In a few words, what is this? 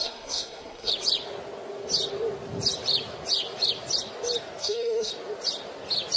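bird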